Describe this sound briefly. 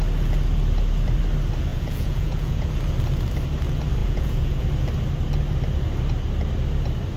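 A car wading slowly through deep floodwater, heard from inside the cabin.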